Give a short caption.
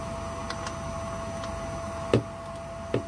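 A vacuum cleaner runs with a steady hum, drawing a vacuum through the engine's oil filler to hold the oil in while the sump drain plug is out.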